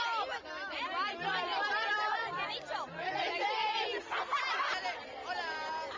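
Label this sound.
crowd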